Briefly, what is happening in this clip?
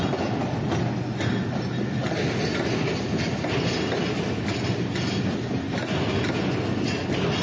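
Passenger train coaches rolling past close by: a steady rumble and clatter of wheels over the rails, with many sharp clicks from the rail joints.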